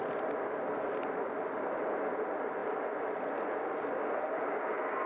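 Strong wind blowing steadily over open snow, a dense, even rush with no breaks.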